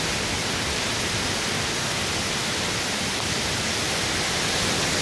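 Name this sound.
rain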